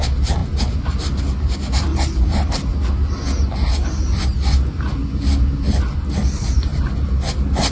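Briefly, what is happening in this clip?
Pencil sketching hair on paper: faint, quick scratchy strokes in rapid succession over a low steady hum.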